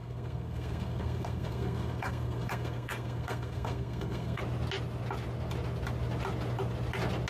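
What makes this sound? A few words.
wooden vase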